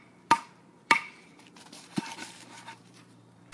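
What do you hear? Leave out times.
Wooden baton striking the spine of a Schrade SCHF1 fixed-blade knife, driving it down through a piece of wood.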